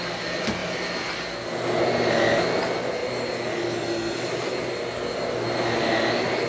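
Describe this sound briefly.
Bissell PowerClean Slim Pet corded stick vacuum running with its brush roll spinning as it is pushed over carpet.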